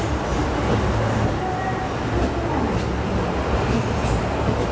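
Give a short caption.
JR Central KiHa 75 diesel railcar train at the platform, giving a steady low rumble from its diesel engines and running gear, with a few light clicks.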